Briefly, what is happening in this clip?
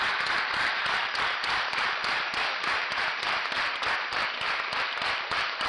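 Audience applauding.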